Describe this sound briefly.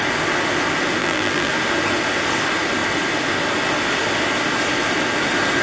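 DIXI milling-drilling machine running with a steady mechanical hum and a faint whine.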